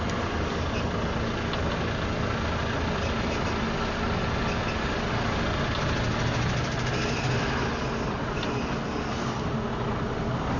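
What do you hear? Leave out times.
Mercedes-Benz Actros truck's diesel engine running at low revs as the truck rolls slowly over a weighbridge, heard from inside the cab.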